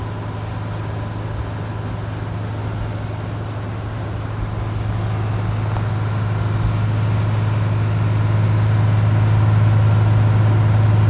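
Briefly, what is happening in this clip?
Fire apparatus engines running steadily, a low hum.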